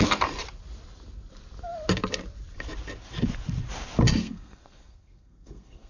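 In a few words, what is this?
cat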